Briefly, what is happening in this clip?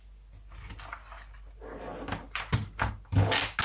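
Handling noises: a plastic keyboard and its packaging being moved about and set down on a wooden desk, giving a string of short knocks and clatters with some rustling in between.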